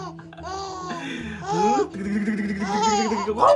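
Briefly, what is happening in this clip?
Infant laughing in several bursts while an adult coos and talks to it face to face.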